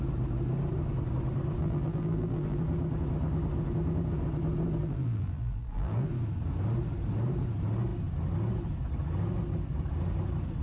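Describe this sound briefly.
Twin-turbo LS V8 idling with a lumpy, big-cam-sounding note.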